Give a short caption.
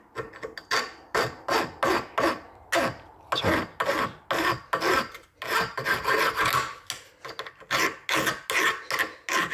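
Hand file rasping across the cut end of a 6 mm bolt in short back-and-forth strokes, putting a starter bevel on it and taking off the burrs left by the angle grinder.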